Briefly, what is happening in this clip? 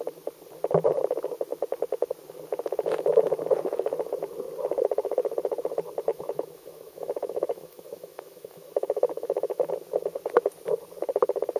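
River current heard underwater through a submerged camera.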